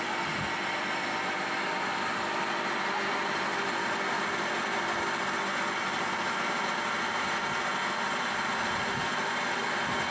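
VEB LBFM II S horizontal boring machine running idle, its electric motor and spindle giving a steady whirr with a faint whine.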